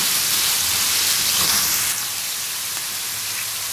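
Beef mince sizzling in hot oil in a frying pan as it is browned with ginger-garlic paste and spices; the sizzle eases a little about two seconds in.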